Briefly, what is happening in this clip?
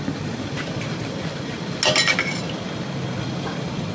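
Metal ladle clinking against a small stainless steel bowl while stirring liquid: a few light taps.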